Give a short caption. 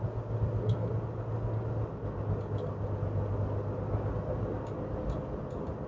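Car cabin noise while driving on a paved highway.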